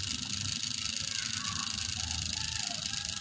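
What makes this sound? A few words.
hum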